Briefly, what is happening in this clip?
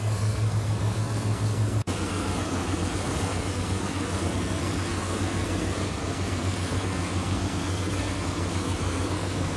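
Twin Suzuki 175 outboard motors running steadily under way, a constant low drone mixed with the rush of wind and water past the hull.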